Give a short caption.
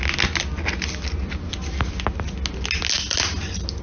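Plastic crinkling and clicking as a tub of hair toner and its plastic wrapping are handled close to the microphone.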